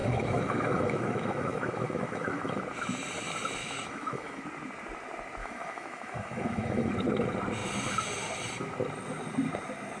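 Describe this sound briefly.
Scuba diver breathing through a regulator underwater.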